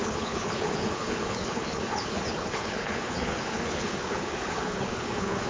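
Honey bees buzzing around an opened hive and a frame full of bees: a low, steady hum of many bees.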